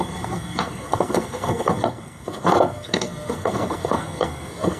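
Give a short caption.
Hard plastic clicking, tapping and scraping as the small centre cap is turned and pressed onto the plastic pulsator of an Easy 12 kg twin-tub washing machine's wash tub. The clicks are irregular, with a few louder knocks now and then.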